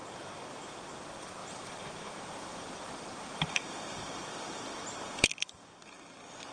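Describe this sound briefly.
Steady outdoor forest ambience with a few faint high bird chirps.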